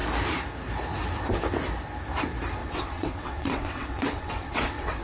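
Scissors cutting through a piece of cloth: a faint rustle at first, then a run of sharp snips about every half second from about one and a half seconds in.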